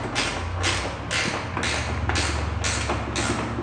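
Wrench tightening a bolt on a golf cart's mirror bracket and roof support: a regular run of short scraping strokes, about two or three a second.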